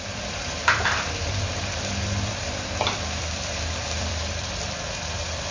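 Onion-tomato masala sizzling in oil in an aluminium pressure cooker, with powdered spices sprinkled on top. There is a steady frying hiss, with two faint ticks about one and three seconds in.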